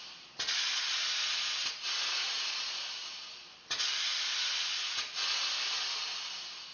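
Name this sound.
test stand actuator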